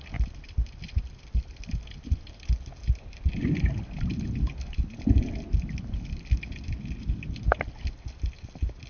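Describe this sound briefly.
Muffled underwater water noise against an action-camera housing.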